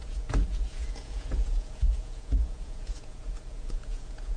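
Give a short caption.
Baseball trading cards being handled and sorted on a table, with several sharp taps at uneven intervals as cards and stacks are set down.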